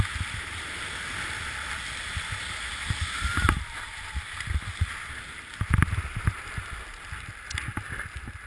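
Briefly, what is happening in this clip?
Skis hissing over snow during a downhill run, with irregular low rumbles of wind buffeting the camera microphone.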